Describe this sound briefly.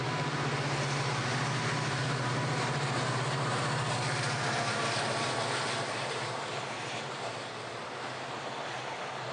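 Korail diesel-electric locomotive hauling a Saemaeul-ho passenger train passes close by at speed.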